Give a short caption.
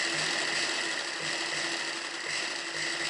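Ralson sewing machine stitching cloth in runs.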